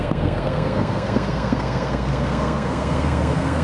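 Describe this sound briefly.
Passenger hovercraft's engines, lift fans and twin ducted propellers running on the slipway with a rapid pulsing beat.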